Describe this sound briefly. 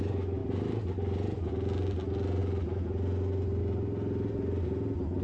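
A motorcycle engine running steadily nearby, with people talking in the background.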